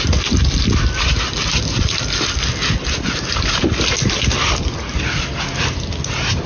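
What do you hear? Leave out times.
Hands scrubbing soapy detergent lather into a wet cow's hide: an irregular run of wet rubbing strokes.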